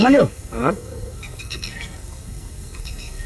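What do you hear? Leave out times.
A man's short wordless vocal sound, a groan that rises and falls in pitch.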